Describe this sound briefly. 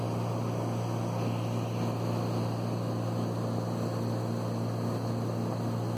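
Ski boat engine running steadily at towing speed, with water rushing in the wake.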